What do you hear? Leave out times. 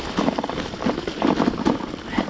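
Mountain bike rolling down a rough, stony track, its tyres crunching over rocks and the bike and its bags rattling, with wind buffeting the microphone.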